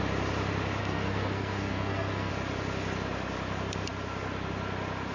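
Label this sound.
tractor engine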